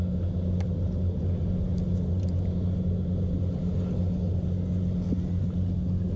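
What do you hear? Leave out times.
Steady, loud low mechanical hum and rumble.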